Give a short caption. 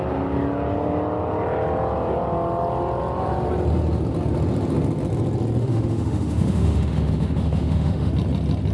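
Gasser drag cars' engines at full throttle on a drag strip, their pitch climbing as the cars launch and pull away. Later the engines are revved up and down over and over, as in a burnout.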